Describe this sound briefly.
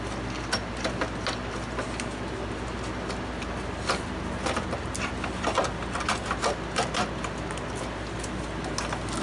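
Scattered metallic clicks and clinks of hands and tools working a valve cover loose from a Ford 4.0L SOHC V6 and lifting it out, over a steady low hum.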